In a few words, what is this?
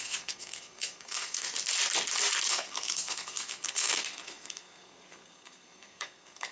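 plastic packaging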